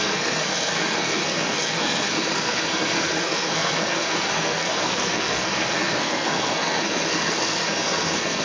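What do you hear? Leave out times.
Covered hopper cars of a Union Pacific freight train rolling past steadily, their steel wheels running on the rails.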